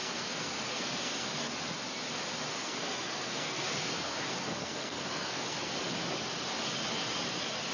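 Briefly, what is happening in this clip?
Steady, loud rushing hiss of a packing plant floor: water spray nozzles showering hot-filled tomato-paste bags in a cooling tunnel, with packing machinery running and faint high whines now and then.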